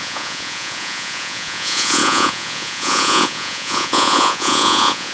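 A person slurping ramen noodles and broth in five or six quick noisy draws, starting about one and a half seconds in, over a steady background hiss.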